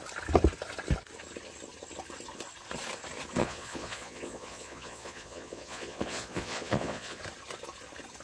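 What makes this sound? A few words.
animal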